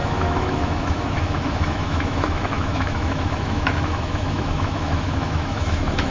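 Vegetable broth boiling hard in an enamelled cast-iron pot, a steady low bubbling rumble, with a few light knocks of a ladle stirring it.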